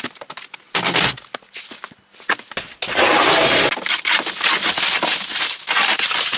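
Plastic stretch wrap on a pallet being pulled and torn open by hand, a continuous crinkling and rustling that starts about two and a half seconds in, after a few scattered knocks and clicks.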